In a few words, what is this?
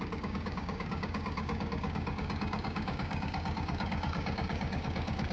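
tractor engine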